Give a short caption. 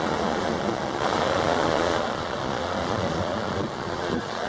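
Airbus A320-232 jet engines, IAE V2500s, at take-off power on a rain-soaked runway: a steady rushing jet noise mixed with the hiss of heavy rain and tyre spray.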